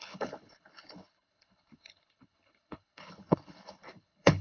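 Paper rustling as the pages of an old stapled booklet are handled and opened, with a small click in the middle and a sharp thump near the end.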